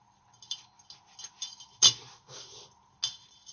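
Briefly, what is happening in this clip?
Bath bomb mixture being scooped and scraped around a stainless steel mixing bowl while a mould is filled, in irregular scrapes and knocks against the metal.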